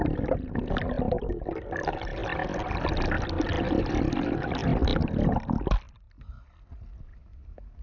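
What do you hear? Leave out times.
Water noise through a camera housing underwater.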